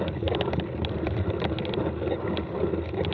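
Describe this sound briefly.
Mountain bike rolling along a track: steady tyre and ride noise with frequent rattling clicks from the bike as it goes over the ground.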